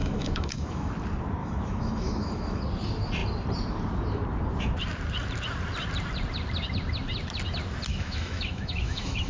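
A small bird calling a rapid run of short, repeated chirps, about four or five a second, through the second half, over a steady low rumble of outdoor background noise. A few sharp clicks stand out, one about half a second in and two near the end.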